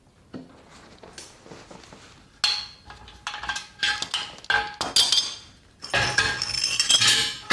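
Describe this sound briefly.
Steel tools and a steel frame clinking and clanking against each other and the concrete floor, a few sharp metallic hits with a ringing tone.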